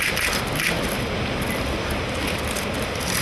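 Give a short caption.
Press photographers' camera shutters firing in rapid bursts: a few short bursts early on.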